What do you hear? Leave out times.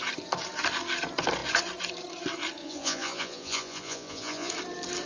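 Stone pestle (ulekan) grinding chillies and shallots in a clay mortar (cobek) for sambal terasi: repeated scraping and knocking strokes of stone on clay. Some steady tones sound in the background.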